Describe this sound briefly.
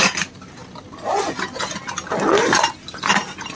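Miniature stainless-steel toy kitchen utensils clinking and rattling against each other, with rustling of the clear plastic zip pouch they are packed in as it is handled. The clinks come in rapid, irregular clusters, broken by a couple of short pauses.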